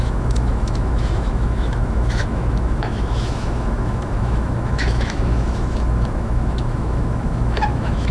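Small craft scissors snipping through patterned paper in short, irregular cuts while fussy-cutting around printed flowers along a border strip. The snips are faint, over a steady low hum.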